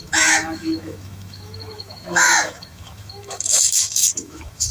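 A crow cawing twice, about two seconds apart, with a brief, sharper high noise a little before the end.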